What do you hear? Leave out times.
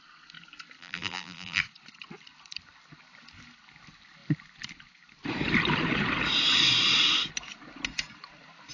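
Scuba diver breathing through a regulator underwater.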